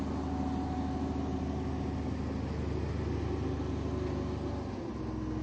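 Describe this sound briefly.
Komatsu D58E crawler bulldozer's diesel engine running loudly as the machine works.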